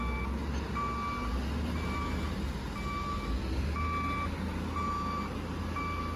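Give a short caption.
Heavy diesel truck and loader engines running with a steady low drone.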